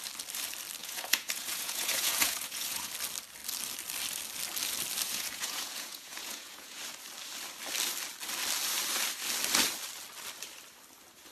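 Clear plastic packaging bag crinkling and rustling as it is pulled open and a folded jacket is drawn out of it, in uneven handfuls. The loudest crackles come about a second in and again about nine seconds in, and it gets quieter near the end.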